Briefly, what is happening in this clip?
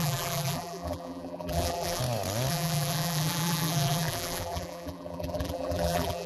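Holzfforma G660 two-stroke chainsaw with a 36-inch bar cutting through an oak log under load, its engine pitch wavering as the chain bites.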